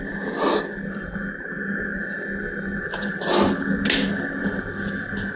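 Two short breaths out through the nose, about half a second in and about three and a half seconds in, with a sharp click soon after the second, over a steady room hum.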